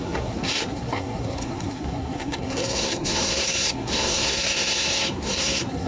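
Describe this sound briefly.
Wood lathe running under a steady hum while a hand-held turning tool is touched again and again to the face of a spinning Afghan pine box blank.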